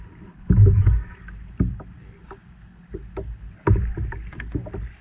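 Fishing gear being handled in a kayak: scattered clicks and knocks, with two dull thumps against the hull, one about a second in and one about four seconds in.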